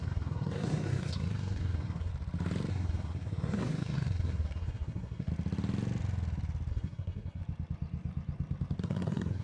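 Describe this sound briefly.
Royal Enfield Classic 350's single-cylinder engine through a Vardenchi Retro aftermarket silencer.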